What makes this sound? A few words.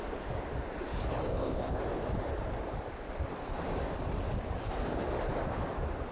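ocean waves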